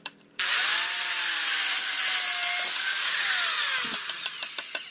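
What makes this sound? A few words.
electric planer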